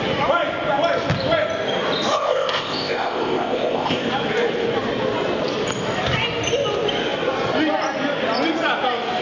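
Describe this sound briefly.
Basketball game sounds echoing in a large gym: a ball bouncing on the hardwood court, short sneaker squeaks, and the voices of players and spectators throughout.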